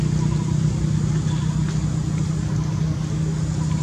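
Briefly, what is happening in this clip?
Steady low mechanical hum, like distant engine noise, with a few scattered sharp clicks.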